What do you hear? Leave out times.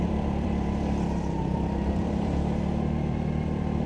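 Go-kart engine running at speed, heard from the driver's helmet.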